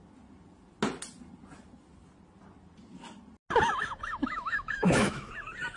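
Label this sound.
clinks and warble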